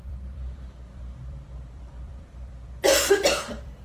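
A person coughing: two quick coughs close together about three seconds in, over a low steady room hum.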